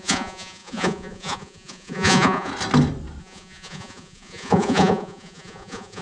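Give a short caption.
Dirt-caked fan shroud of a Takeuchi TL250 skid steer being worked loose and shifted up over the radiator by hand. It scrapes and rubs against the radiator and frame in irregular bursts.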